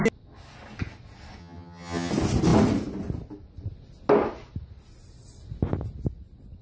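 Half a second of rushing water spray, then a styrofoam packing insert stuck around a cat knocks and scrapes on a wooden floor as the cat walks, with a sharp knock about four seconds in and smaller clicks after.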